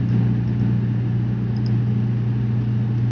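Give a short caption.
Computer mouse clicking a handful of times, light ticks, some in quick pairs, over a steady low electrical hum.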